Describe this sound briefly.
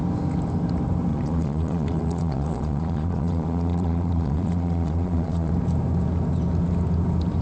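Steady low hum of an idling engine, with faint scattered clicks of cats chewing wet cat food.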